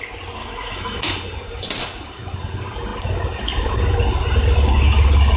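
An egg cracked on the edge of a nonstick frying pan: two sharp taps of the shell less than a second apart, about a second in. A soft hiss and low rumble build near the end as the egg goes into the hot pan.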